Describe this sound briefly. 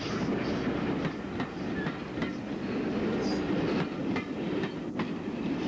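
Class 14 diesel-hydraulic locomotive's Paxman engine running as it passes close by.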